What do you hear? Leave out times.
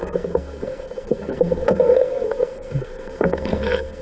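Muffled underwater water movement and bubbling heard through an action camera's waterproof housing, over a low rumble. It is busiest.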